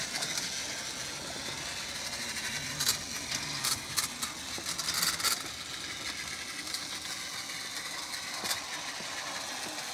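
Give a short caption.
Battery-powered Plarail toy trains running on plastic track: small electric motors and gears whirring, with scattered clicks and rattles.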